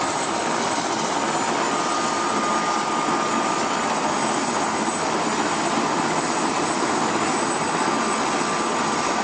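Turbine helicopter running on the ground with its rotor turning: a steady high whine over a continuous rushing noise.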